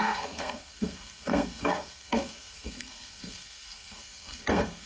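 Wooden spatula stirring diced carrots and onions in a pan: a series of soft scrapes and taps in the first couple of seconds, then one louder scrape near the end.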